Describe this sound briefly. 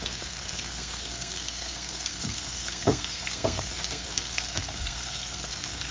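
Salmon fillets sizzling steadily in a nonstick frying pan.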